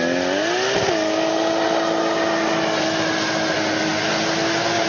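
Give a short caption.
Turbocharged straight-six of a 600 hp Nissan Skyline R33 doing a burnout.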